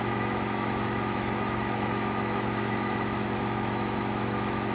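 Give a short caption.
AEG Lavamat 8000 Series front-loading washing machine in its final spin, the drum turning at a steady high speed. It gives a steady hum made of several constant tones, with no rise or fall in pitch.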